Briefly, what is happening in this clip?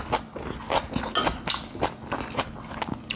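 Close-miked chewing of food, with many small crunching bites and wet mouth clicks.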